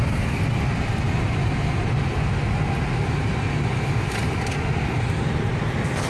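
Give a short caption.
A car driving: a steady rumble of engine and tyre noise heard from inside the cabin.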